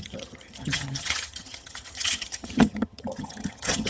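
Plastic wrapper of a fudgesicle crinkling and crackling as it is pulled open and off the bar, in irregular bursts with the sharpest crackles at the start and just under three seconds in.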